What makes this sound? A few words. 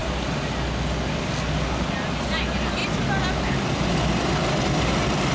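go-kart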